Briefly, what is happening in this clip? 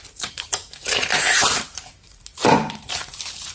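Slime mixed with beads and bits of plastic straw being stretched, squeezed and pressed by hand, giving irregular crackling and popping in quick clusters with short pauses between.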